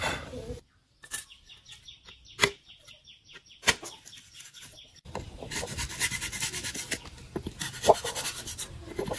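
Bamboo being worked by hand: rapid, evenly repeated rubbing and scraping strokes with scattered sharp knocks and clicks. The sound is sparse and quiet in the first half and becomes a dense run of strokes about halfway in.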